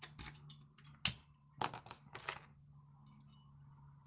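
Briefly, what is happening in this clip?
Small metal tools clicking and scraping against the flywheel hub of a brushcutter engine as a washer is prised off the crankshaft: irregular light clicks.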